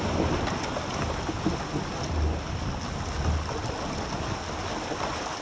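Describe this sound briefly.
Water rushing and splashing along the hulls of a small trimaran under sail, mixed with wind buffeting the microphone.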